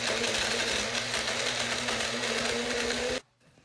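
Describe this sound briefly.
Big Boss personal blender running steadily, blending a cappuccino mix.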